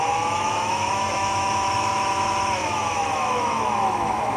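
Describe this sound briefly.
A 775 brushed DC motor driven by a brushed ESC, its speed set by a servo-tester knob.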